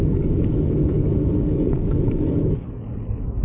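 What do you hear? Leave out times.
Riding noise of a bicycle on a bike path: a steady low rumble of wind on the microphone and rolling tyres, with light rattles and ticks throughout.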